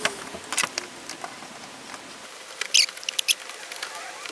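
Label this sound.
windscreen seal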